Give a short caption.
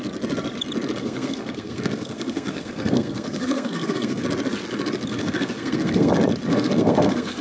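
Wind rushing over the microphone and water sloshing as a homemade styrofoam fishing kayak is paddled at sea.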